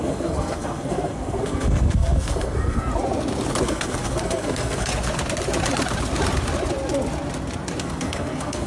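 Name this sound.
pigeon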